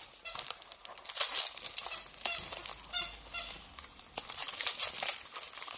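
Wrapping paper and packaging crinkling and rustling as a small gift packet is unwrapped by hand, with a couple of short squeaky rasps, the clearest about three seconds in.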